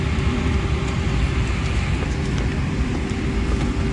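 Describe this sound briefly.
Steady low rumble and hum of an airliner cabin on the ground during de-icing.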